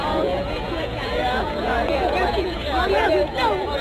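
A crowd of spectators chattering: many overlapping voices, none standing out.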